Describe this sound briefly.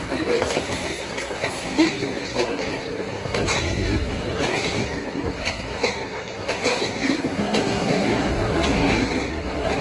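Freight train cars (gondolas, tank cars, flatcars) rolling past close by. Steel wheels rumble steadily on the rail, with a continuing clatter of knocks as the wheels cross the rail joints.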